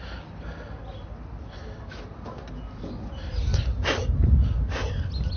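Low wind rumble on the microphone, swelling in a gust about midway, with a few light clicks and knocks.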